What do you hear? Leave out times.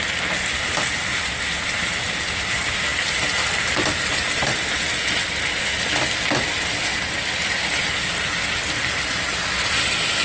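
Chicken wings and potatoes sizzling in a frying pan, a steady hiss, with a few sharp knocks of a spatula against the pan.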